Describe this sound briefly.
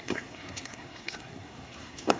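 A person eating soft khichdi and chicken curry by hand: quiet chewing with scattered wet mouth clicks.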